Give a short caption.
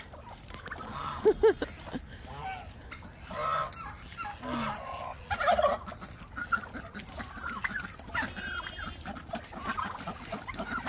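A mixed flock of farm poultry (geese, ducks, turkeys and chickens) calls over one another, excited at feeding time.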